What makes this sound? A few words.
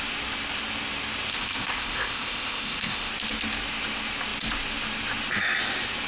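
computer keyboard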